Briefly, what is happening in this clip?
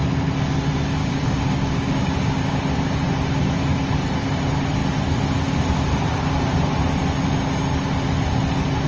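Scania K340EB coach with Irizar PB body driving along, its engine and road noise heard from inside the passenger cabin as a steady low drone.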